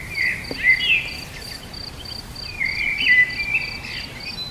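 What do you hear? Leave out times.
Meadow ambience: a cricket chirping in an even, steady repeat.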